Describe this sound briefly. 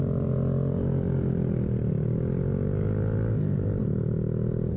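Kawasaki Z125 Pro's 125cc single-cylinder engine running under the rider, its pitch rising and falling repeatedly as the throttle opens and closes through the gears.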